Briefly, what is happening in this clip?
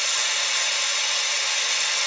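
Jeweler's gas torch flame hissing steadily while heating a silver spoon.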